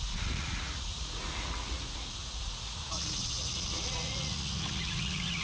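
Outdoor ambience by the water: a steady low rumble, joined a little past halfway by a steady engine hum that starts abruptly.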